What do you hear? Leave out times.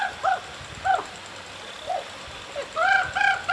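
Common ravens calling.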